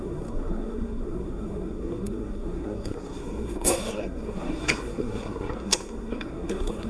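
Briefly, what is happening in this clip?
Close-miked eating sounds: chewing and sucking shellfish meat out of thin shells.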